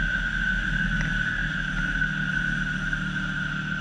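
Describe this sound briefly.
Rushing airflow noise on the microphone of a glider in fast flight on a high-speed landing approach, with a steady high-pitched whine held over a low rumble.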